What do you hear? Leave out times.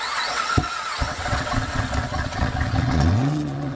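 The 2006 Honda Pilot's J35 V6 being cranked over by the starter in long stretches, with short pauses between attempts, turning over without catching. Typical of a no-start for which a failing fuel pump is suspected.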